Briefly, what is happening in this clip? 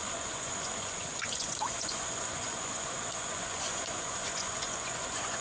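Thin trickle and dribble of water as creek water is run through a HydraPak filter into a bottle.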